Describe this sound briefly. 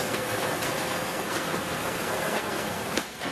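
Forging press line at work on a red-hot steel bar: a continuous mechanical rumble with a steady hum and scattered metallic clanks and clicks.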